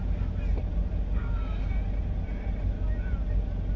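Steady low rumble of a car heard from inside the cabin, its engine running, with a couple of faint brief vocal sounds.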